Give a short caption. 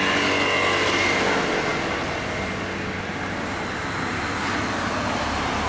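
Road traffic: cars passing one after another on the street.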